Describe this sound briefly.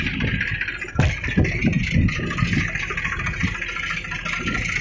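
An old farm tractor's engine running while the tractor is driven across a ploughed field, its low rumble swelling and easing in irregular surges.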